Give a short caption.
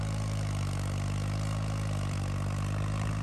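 New Holland 3630 tractor's three-cylinder diesel engine, fitted with a modified injection pump and turbo, running hard under load as it pulls a cultivator through hard ground.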